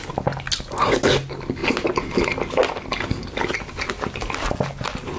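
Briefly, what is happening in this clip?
Close-miked chewing and biting of fresh strawberries with whipped cream: wet, juicy mouth sounds with frequent lip smacks and sharp clicks.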